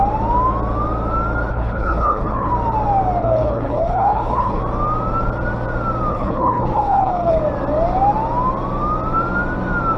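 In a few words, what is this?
siren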